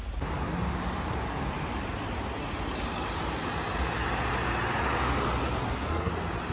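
Road traffic: cars driving past on a town street, a steady rumble of engines and tyres that swells as vehicles go by.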